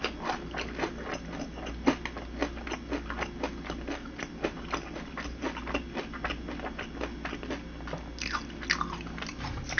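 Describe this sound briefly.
Chewing batter-fried shrimp, small crunches throughout.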